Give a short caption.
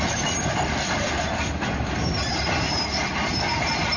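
Hyundai crawler excavator travelling on its steel tracks: the diesel engine running under the steady clanking of the track chains.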